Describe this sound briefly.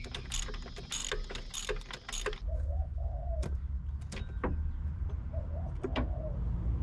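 Hand tools clicking and metal clinking against the crank pulley as the loosened crank pulley bolt is backed out and the pulley worked off.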